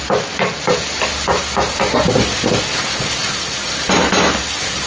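Wooden spoon stirring onion, garlic and fried tomato sauce in a sizzling non-stick frying pan, with a quick run of scraping taps against the pan. Two louder knocks come about four seconds in as the spoon is set down on a plate.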